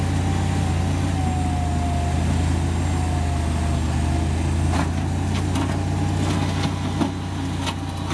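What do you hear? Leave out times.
Bobcat MT52 mini track loader's diesel engine running steadily.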